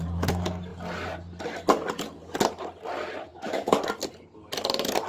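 Fingerboard clacking and tapping as it is flicked, popped and landed on a tabletop and a toy handrail-and-stair set: a string of sharp single knocks, then a quick rattle of clicks about five seconds in.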